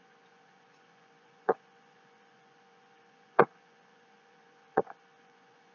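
Three sharp computer mouse clicks, roughly two seconds apart, the last one a quick double click, over a faint steady electrical hum.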